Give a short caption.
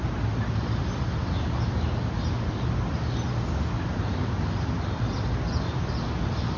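Outdoor ambience: a steady low background hum with small birds chirping repeatedly, and now and then a higher arched call.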